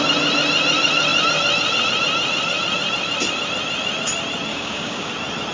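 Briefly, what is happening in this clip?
London Northwestern Railway Class 350 Desiro electric multiple unit moving along the platform, its traction motors giving a steady whine over the wheel and rail noise.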